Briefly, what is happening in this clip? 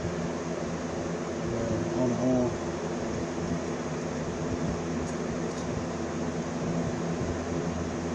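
A steady low machine hum runs throughout.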